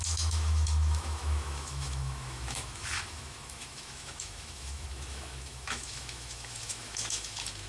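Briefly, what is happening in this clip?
Clothing rustling and small sharp clicks as a jacket's buttons are undone by hand, over a low steady hum.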